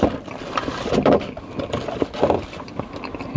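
Plastic bags and food packaging rustling and clicking as they are rummaged through and handled, in a few separate bursts. A short vocal grunt comes near the end.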